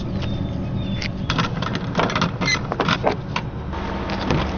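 An engine running steadily, with clinks and rattles over it.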